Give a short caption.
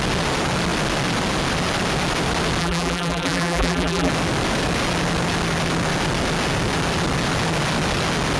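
A vehicle engine running steadily while on the move, buried under loud, overloaded wind rush on the microphone.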